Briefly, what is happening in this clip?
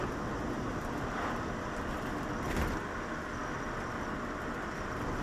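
Lotus Elise being driven, heard from inside the cabin: steady engine and tyre noise.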